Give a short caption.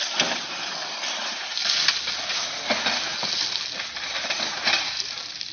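Crushed stone being raked and shovelled off a truck bed with a hoe: repeated scraping and clattering of gravel, with sharp knocks of stones and tool on the steel bed.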